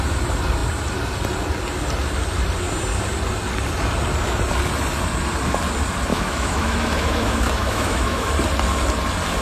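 Steady wind rumbling on the microphone: a low, even noise with no distinct events.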